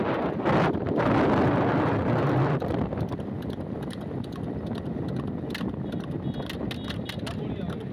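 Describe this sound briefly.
A horse's hooves clip-clopping on asphalt as it pulls a wooden cart at speed, under loud wind buffeting the microphone of a vehicle running alongside.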